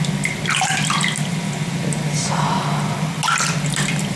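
Bathwater splashing and dripping in a small washbasin as a hand wets and rubs a newborn's head, with short splashes about a second in and again near the end, over a steady low hum.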